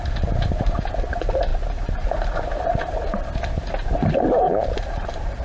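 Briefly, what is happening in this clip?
Underwater noise through a camera housing: a steady low rumble and hum.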